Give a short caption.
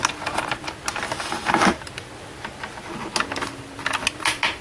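Scattered small clicks and taps of fingers handling a 1/24-scale diecast model police SUV.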